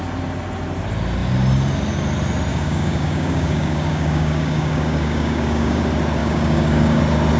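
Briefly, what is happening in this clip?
Tze-Chiang Express diesel multiple unit idling at the platform.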